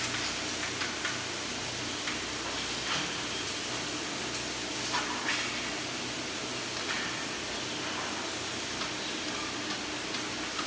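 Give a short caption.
Wood finger-jointing line running.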